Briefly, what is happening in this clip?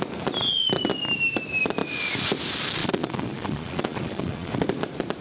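Fireworks finale: a continuous barrage of rapid bangs and crackling.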